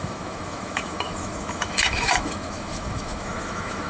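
A few faint clicks, then two sharp metallic clicks close together about two seconds in, as the opened 12-volt solenoid battery disconnect switch and its parts are handled.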